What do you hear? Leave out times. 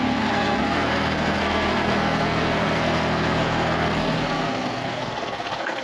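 Kubota compact tractor's diesel engine running and changing speed as it is driven up onto a flatbed trailer.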